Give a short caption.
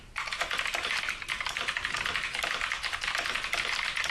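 Typing on a computer keyboard.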